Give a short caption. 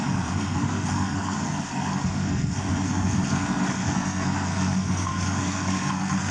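A rice combine harvester running steadily as it cuts ripe rice: a continuous engine drone with a constant low hum.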